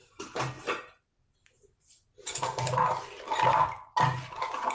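Steel spoon stirring a besan-and-buttermilk batter in a small steel bowl, scraping and clinking against the sides in quick repeated strokes. The strokes start about two and a half seconds in, after a brief pause.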